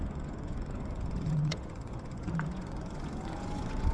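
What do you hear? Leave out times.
Electric bike riding on wet pavement: a steady rush of wind and road noise.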